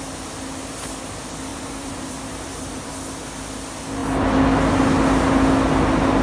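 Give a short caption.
Paint booth ventilation running: a steady hum with a rush of air.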